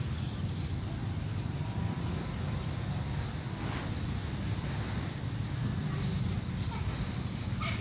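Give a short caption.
Outdoor ambience: a steady low rumble under a faint high hiss.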